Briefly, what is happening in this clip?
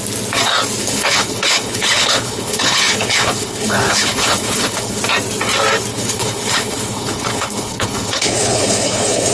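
Fried rice sizzling on a flat-top griddle while a metal spatula chops and scrapes through it, breaking up the clumps.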